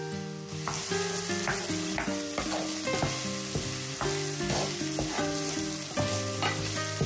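Diced onion sizzling in olive oil in a nonstick frying pan, stirred with a wooden spoon that scrapes and knocks against the pan two or three times a second.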